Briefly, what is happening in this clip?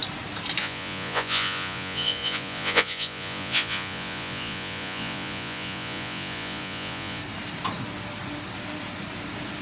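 Heidelberg Printmaster PM 74 sheetfed offset press turning its plate cylinder slowly during a semi-automatic Easyplate plate change: a steady mechanical hum.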